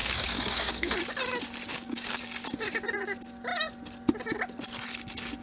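Parchment paper crinkling and rustling as hands lift it and press a soft lump of homemade air-dry clay on it, with scattered small taps.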